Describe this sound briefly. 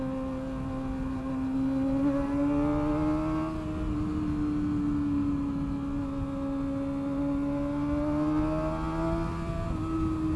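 Motorcycle engine running at steady cruising revs while riding.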